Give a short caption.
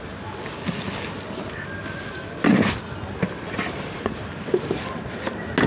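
Handling knocks from a helmet with a cased action camera being moved about in a plastic motorcycle top box.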